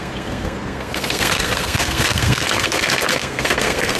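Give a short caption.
Plastic mailer bag crinkling and rustling as it is handled and pulled open.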